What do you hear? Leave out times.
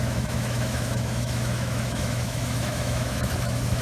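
Combine harvester running close by, its pickup header gathering a millet windrow: a steady, loud engine and machinery drone.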